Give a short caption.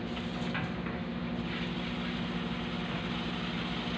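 Excavator's diesel engine running under load, heard from inside the operator's cab.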